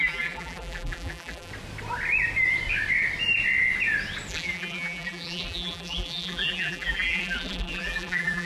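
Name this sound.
bird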